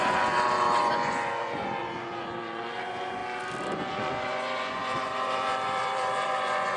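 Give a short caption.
Two radio-controlled model airplane engines, a nitro glow engine and a large gasoline engine, running hard in a pylon race, their two engine notes overlapping.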